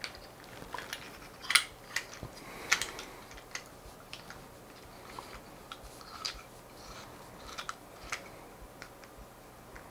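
Scattered small clicks and light scrapes from hands handling a smartphone tripod clamp adapter and turning its 1/4-20 mounting screw, with a couple of sharper clicks about one and two and a half seconds in.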